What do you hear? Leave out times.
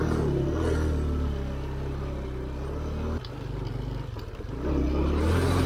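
Vehicle engine running and changing speed, revving up now and then.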